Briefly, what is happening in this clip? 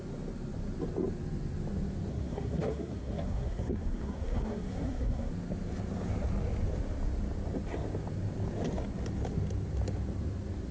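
Wind buffeting an action-camera microphone as a steady low rumble, with a few sharp clicks and knocks from gloved hands and boots on granite blocks while scrambling down a rocky ridge.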